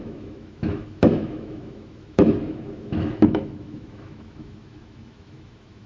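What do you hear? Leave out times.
Consumer aerial fireworks bursting almost right above the house.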